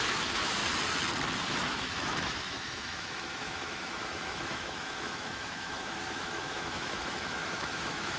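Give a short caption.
Yamaha R15 motorcycle at high speed on a top-end run.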